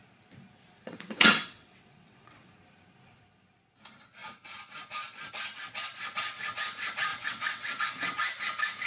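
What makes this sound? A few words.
hacksaw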